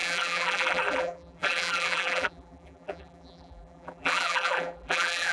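Corded electric drill mounted to turn a scooter wheel, switched on and off in four bursts, the first the longest; each time its whine climbs as the motor spins up and drops as it slows.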